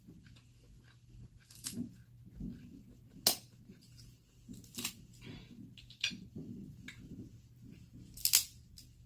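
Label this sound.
crab shell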